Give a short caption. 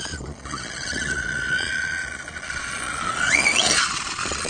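Arrma Kraton 6S RC monster truck's brushless motor and drivetrain whining, rising and falling in pitch again and again as the throttle comes on and off, over the rushing noise of its tyres on loose dirt.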